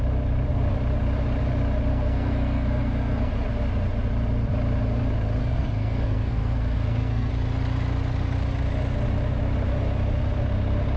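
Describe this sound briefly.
Motorcycle engine running at a steady cruise while riding, its low note holding under a constant rush of wind and road noise.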